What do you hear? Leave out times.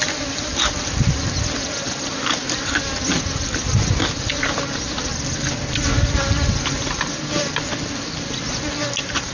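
Flies buzzing faintly around a person eating, with soft chewing clicks throughout.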